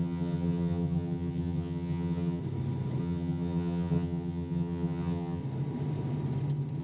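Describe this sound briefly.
ATR 72-600's Pratt & Whitney PW127 turboprop and six-bladed propeller droning steadily, heard loud inside the cabin right beside the engine on final approach. It is an even low hum with a faint steady higher tone above it.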